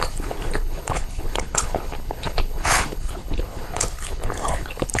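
A person chewing and biting roast chicken with its skin, close to the microphone: an uneven run of short wet clicks and crunches.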